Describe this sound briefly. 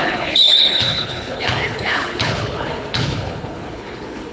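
Echoing voices of players and spectators in a school gymnasium, with a volleyball bouncing on the hardwood floor in a few sharp knocks.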